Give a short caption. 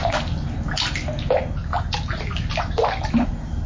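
Pool water sloshing and splashing in an irregular run of small splashes and drips as a person wades up the steps out of the water.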